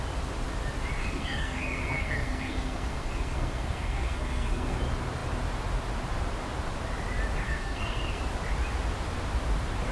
Willy-Brandt-Ring, Worms, Deutschland - Jüdischer Friedhof Heiliger Sand, Worms
Größter jüd. Freidhof in Europa. Zuggeräusche, Wind, Vogelstimmen.